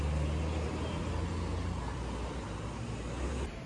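Street traffic at an intersection, with a vehicle engine running close by as a steady low hum; it cuts off abruptly near the end, giving way to quieter street sound.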